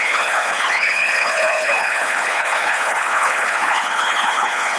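A large audience applauding steadily throughout, a dense even clapping with a few faint high calls or whistles drifting over it.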